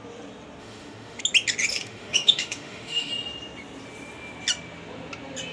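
Lovebirds squawking in two quick bursts of harsh, high calls about a second and a half and two and a half seconds in, followed by a thinner drawn-out call and a few softer ones.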